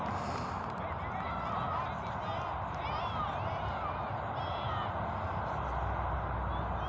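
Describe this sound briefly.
Youth soccer players and sideline spectators calling out at a distance, short shouts over a steady outdoor murmur.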